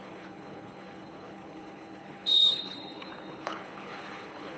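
A short, shrill whistle blast about a second long, most likely the referee's whistle, sounds near the middle over a steady low mechanical hum. A single sharp knock follows a moment later.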